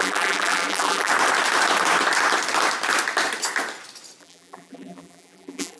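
A small audience applauding with hands clapping; the applause dies away about three and a half seconds in, leaving a few faint knocks.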